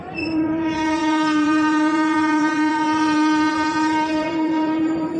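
A train horn sounds one long, steady blast that starts about half a second in and lasts about five seconds, over the rumble of tank wagons rolling past.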